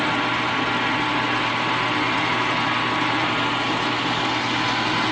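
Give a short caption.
Benchtop mill-drill's spindle motor running steadily with a constant hum and a spinning edge finder in the chuck, while the X-axis is fed slowly toward the part.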